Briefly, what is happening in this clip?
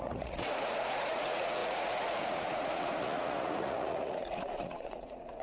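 Dashcam sound of driving: steady engine and road noise heard from inside a car.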